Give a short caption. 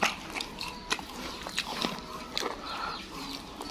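Close-miked mouth sounds of a person eating rice and sauced chicken: chewing with irregular wet lip smacks and clicks.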